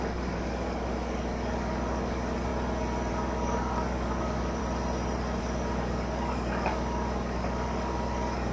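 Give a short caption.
Kubota BX23S compact tractor's three-cylinder diesel engine running steadily under load as its backhoe digs out a tree stump.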